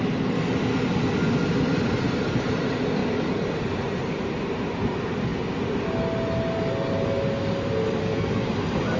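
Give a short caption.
PKP Intercity passenger coaches rolling past on the rails, the wheel-on-rail noise growing steadily louder as the train gathers speed.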